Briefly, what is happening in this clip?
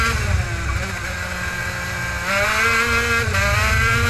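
Kart engine at racing speed, pitch rising as it revs up along the straights and falling away as it lifts off for the bends, several times over.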